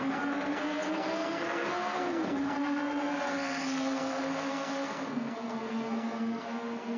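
Lamborghini Gallardo's V10 engine running hard on track, its exhaust note climbing in pitch with a break near two and a half seconds in, then stepping lower about halfway through as the car passes and pulls away.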